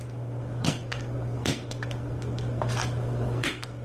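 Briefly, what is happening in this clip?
Hammer blows striking the shattered plastic and metal remains of a Revlon hairdryer on concrete.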